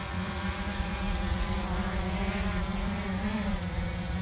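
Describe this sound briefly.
Quadcopter drone's propellers buzzing steadily as it flies a crab trap on a line.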